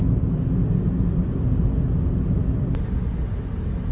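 Steady low rumble of a car driving on the road, tyre and wind noise, with a brief click about three seconds in.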